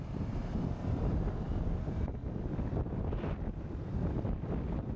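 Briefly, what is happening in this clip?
Wind buffeting the action camera's microphone at riding speed, with the Honda CBF 500's parallel-twin engine underneath.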